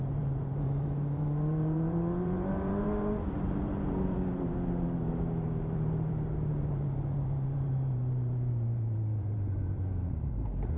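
Suzuki Hayabusa's inline-four engine accelerating, its pitch rising for about three seconds. The revs then fall slowly over the next several seconds as the throttle eases, with a short dip near the end before it steadies at a lower pitch.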